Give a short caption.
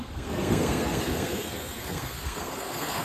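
Ocean surf washing ashore, swelling and fading in surges, with wind buffeting the microphone.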